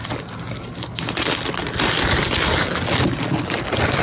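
Clear plastic zip-top bag crinkling as it is handled and pulled open, with many small irregular crackles. It is quieter at first and louder from about a second in.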